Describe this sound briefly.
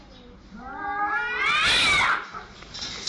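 Two cats caterwauling in a standoff: long drawn-out yowls that bend up and down in pitch.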